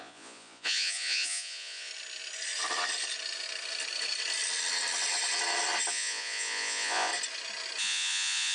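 Cordless power tool running against the exhaust fittings under a Ford Fiesta ST, driving bolts on a newly fitted cat-back exhaust. It starts about half a second in and runs almost without a break, settling into a steadier high whine near the end.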